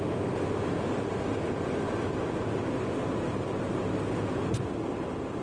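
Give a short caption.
Steady rumble and road noise of a moving vehicle, heard from on board.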